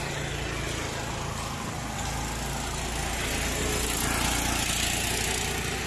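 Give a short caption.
Road traffic: the small engines of motorcycles and auto-rickshaws running steadily.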